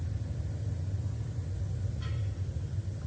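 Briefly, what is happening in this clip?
Scrap-melting furnace running with a steady low rumble, while chunks of scrap aluminium such as cylinder heads and engine casings are tossed into the melting pot with a handful of sharp metal clanks.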